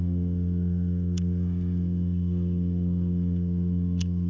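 Boat motor running steadily, a constant-pitch hum with no change in speed. Two faint ticks sound over it, about one and a half seconds in and again about four seconds in.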